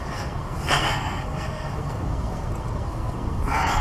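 A man breathing, with two audible breaths about a second in and near the end, over a low steady rumble.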